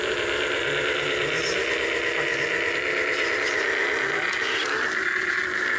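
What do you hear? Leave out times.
Electric motors and geared drivetrains of scale RC crawler trucks whining as they climb a dirt trail, the pitch wavering up and down with the throttle.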